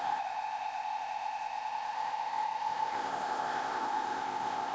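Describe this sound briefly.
Stock four-cylinder engine of a 1997 Mazda Miata heard from inside the cabin, running hard at high revs on track.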